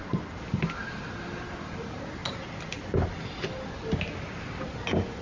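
A spoon tapping and scraping against a small white ceramic bowl as syrup is stirred into a dark sauce: a run of irregular light knocks, the loudest about three seconds in.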